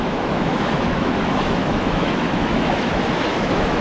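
Surf washing in over the shallows: a steady rush of small waves, with wind on the microphone.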